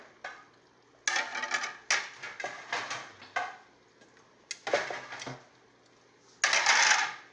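Dishes and cutlery clattering in about five short bursts with brief pauses between them.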